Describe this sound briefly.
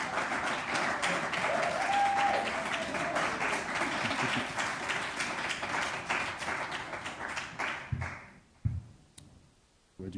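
Audience applauding.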